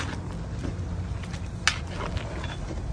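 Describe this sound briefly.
Metal ladle knocking and scraping against a large metal cooking pot as noodles are stirred into the broth: a few sharp knocks spread out over a steady low rumble.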